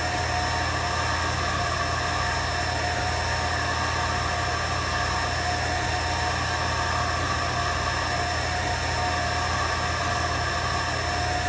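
Atomstack A10 Pro diode laser engraver running while it engraves a ceramic subway tile. It gives a steady fan-like whir with a few faint constant whining tones over it.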